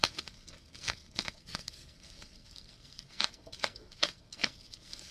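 Box cutter slicing through packing tape around a stack of graded comic slabs, in short irregular cuts and scrapes with crinkling of tape and plastic.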